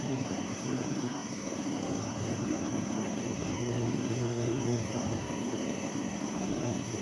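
Forklift engine running steadily, a continuous mechanical hum whose low note strengthens briefly about three and a half seconds in.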